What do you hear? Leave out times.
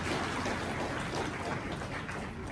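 Audience applause in a hall, a dense patter of many hands clapping that slowly dies away.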